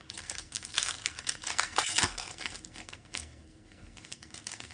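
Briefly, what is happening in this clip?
Foil trading-card pack wrappers of 2021 Panini Chronicles Baseball being crinkled and torn open by hand, in bursts with short pauses.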